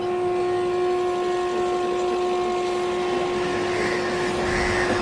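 A steady droning tone, held on one pitch with overtones above it, over a faint hiss.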